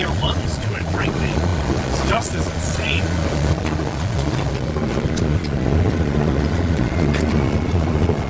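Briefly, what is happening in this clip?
Steady low road rumble inside a van's cabin while driving on a gravel road: tyres on loose gravel and the engine's drone.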